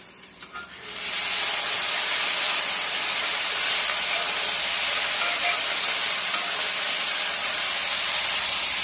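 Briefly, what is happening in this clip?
Diced potatoes sizzling in hot grease in a cast-iron skillet.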